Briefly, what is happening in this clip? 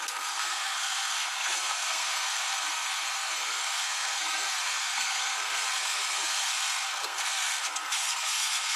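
MAPP gas hand torch burning with a steady hiss as it heats a small steel punch toward a non-magnetic glow for hardening.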